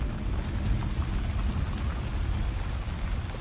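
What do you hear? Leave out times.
Fountain jets splashing down into the pool, a steady hiss of falling water.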